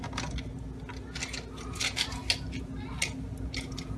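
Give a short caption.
Light clicks and taps of 3D-printed plastic parts being handled and fitted together by hand: an idler pulley and its clamp pushed onto a plastic rail and the carriage block slid along it.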